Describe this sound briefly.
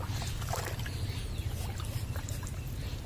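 Water trickling and splashing in scattered small splashes and drips, over a steady low hum.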